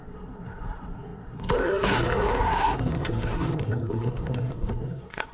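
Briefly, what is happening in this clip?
Car driving with steady road noise.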